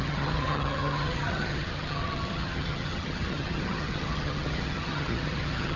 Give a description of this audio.
small Town, The sound of birds, traffic sound, Binaural recordings, Sony PCM D100+ Soundman OKM II